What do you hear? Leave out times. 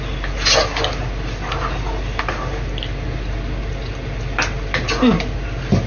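Wooden spoon stirring thick gravy in a steel pot, with scattered scrapes and light knocks against the pot, over a steady low hum.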